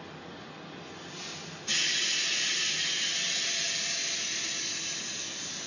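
A sudden loud hiss of compressed air venting from a Kominato Railway KiHa 200 diesel railcar's air system, starting about one and a half seconds in after a softer hiss and fading away over some four seconds. A steady low rumble runs underneath.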